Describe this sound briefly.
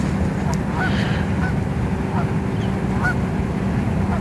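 Geese honking.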